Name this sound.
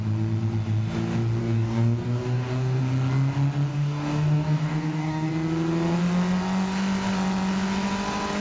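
race car engine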